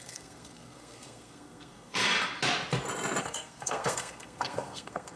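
Kitchen containers being set down and handled on a countertop: a sharp clunk about two seconds in, then a run of lighter knocks and clatters.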